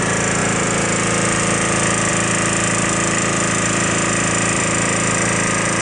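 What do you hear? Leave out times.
Portable generator engine running, a loud steady drone heard close up.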